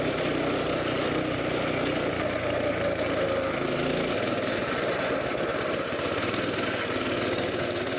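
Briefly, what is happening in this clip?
Coleman CT200U mini bike's 200cc single-cylinder four-stroke engine running steadily while riding.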